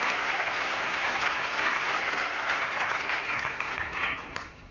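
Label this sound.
applause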